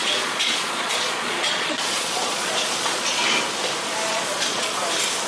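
Shrimp frying in hot oil in a steel wok over a gas burner, with a steady sizzle. A metal ladle stirs, clinking and scraping against the wok several times, most sharply about three and a half seconds in.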